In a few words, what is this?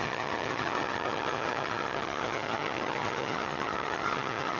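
freight train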